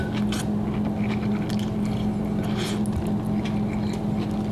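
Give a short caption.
Chewing a mouthful of lettuce wrap: irregular crisp crunches and wet, squishy mouth sounds from the lettuce leaves and filling. A steady low hum runs underneath.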